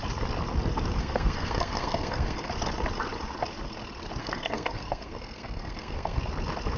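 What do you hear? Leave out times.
Mountain bike rolling fast downhill on dirt singletrack: tyre noise and wind rumble on the bar-mounted microphone, with scattered rattles and knocks from the bike over bumps.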